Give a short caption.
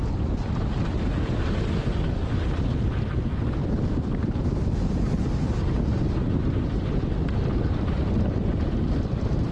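Wind rushing over the microphone of a skier moving downhill, a steady low rumble throughout.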